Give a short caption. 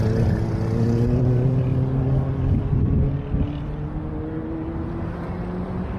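Street traffic with a motor vehicle's engine passing close.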